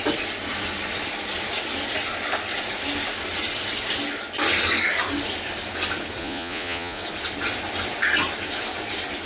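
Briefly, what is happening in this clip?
Warm water running from a bathtub's hand shower while a kitten is rinsed.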